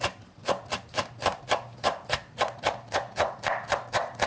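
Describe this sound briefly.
Chef's knife mincing red pepper on a wooden cutting board.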